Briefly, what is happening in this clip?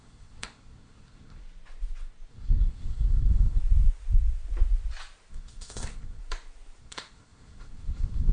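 An acrylic cutter scoring a plexiglass sheet along a wooden straightedge, giving sharp scraping clicks, mixed with bouts of low thudding and rumbling from handling the sheet.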